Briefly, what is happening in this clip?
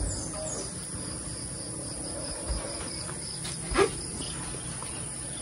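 Steady high buzzing chorus of insects, crickets or similar.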